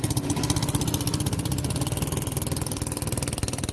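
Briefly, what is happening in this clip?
Small longtail boat engine running under power with a fast, even pulsing.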